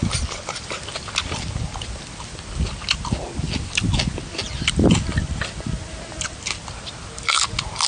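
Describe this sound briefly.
Close-miked chewing and biting of boiled buffalo offal eaten by hand, with irregular sharp crunches and wet mouth clicks.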